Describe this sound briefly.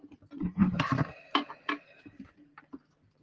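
Clicks and knocks of a clear plastic tub being handled on a desk, irregular and in short clusters, over a faint steady low hum.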